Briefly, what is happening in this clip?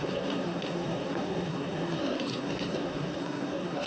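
Scattered small clicks of a metal contact piece and plastic switch-housing parts being handled and slid into place by hand, about half a dozen in all.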